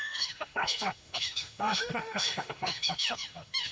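Southern lapwings giving harsh alarm calls, rapid series of short repeated notes with a brief lull a little over a second in: the birds defending their nest against a person close by.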